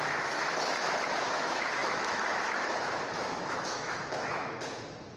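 Congregation applauding after a choir piece, a dense patter of clapping that thins out near the end, with a single knock just before it stops.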